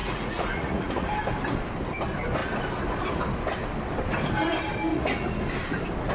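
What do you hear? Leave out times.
Heritage train carriage rolling along the track: a steady rumble of wheels on rail with clicks and knocks from the joints.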